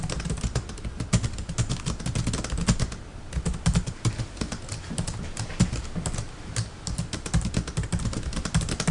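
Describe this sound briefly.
Computer keyboard typing: a fast, continuous run of quiet keystroke clicks.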